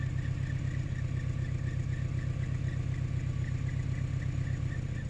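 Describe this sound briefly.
Dodge Ram pickup's engine idling steadily.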